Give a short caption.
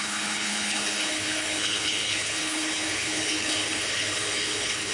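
Jigsaw cutting through a thin beadboard panel.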